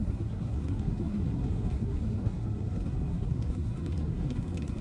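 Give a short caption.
Steady low rumble of cabin noise inside a Boeing 777-300ER descending on approach, its GE90 engines and the airflow over the fuselage heard from a window seat by the wing.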